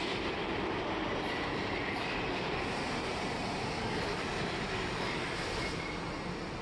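New York City Subway Bombardier R62A train pulling into the station and slowing to a stop, its running noise easing gradually, with a short hiss near the end.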